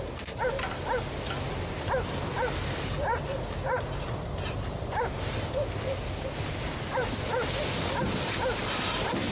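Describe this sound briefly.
A dog barking over and over.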